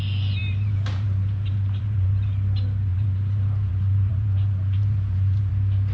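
A steady low machine hum that does not change, with a bird giving a short chirping call near the start and a few faint chirps later.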